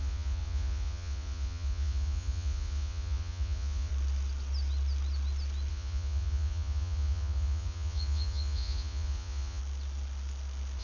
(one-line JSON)
{"title": "Lithuania, under high voltage line", "date": "2020-12-02 12:10:00", "description": "high voltage lines, cracking and crackling electricity in the wires", "latitude": "55.54", "longitude": "25.60", "altitude": "118", "timezone": "Europe/Vilnius"}